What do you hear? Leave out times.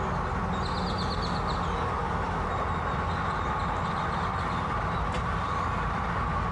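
Small birds chirping in short scattered bursts over a steady background rush.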